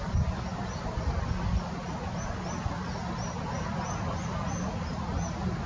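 Brown goshawk nestlings begging while being fed: a run of short, thin, high-pitched peeps, about three a second, that stops a little before the end. A steady low rumble runs underneath.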